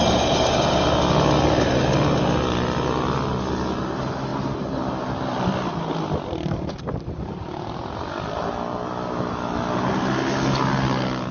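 ATV (quad bike) engine revving and running under load, its pitch rising and falling; it fades down about halfway through, builds again, then cuts off suddenly at the end.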